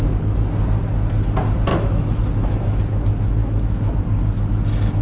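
Passenger boat's engine idling at the pier: a loud, steady low hum.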